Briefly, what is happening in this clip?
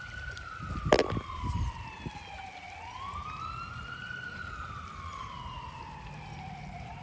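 Distant emergency-vehicle siren wailing.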